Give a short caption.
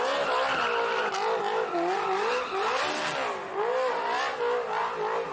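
Ferrari 458 V8 in a Toyota GT86 drift car, revving hard at high rpm with quick rises and dips in pitch as the car drifts, tyres squealing and skidding.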